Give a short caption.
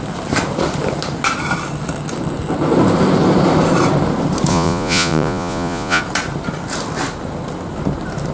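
Oga binchotan charcoal crackling and popping sharply as it catches in a chimney starter heated by an alcohol stove.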